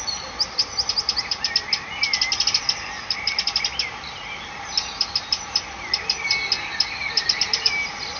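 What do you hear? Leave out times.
Several birds chirping and trilling in quick high twitters.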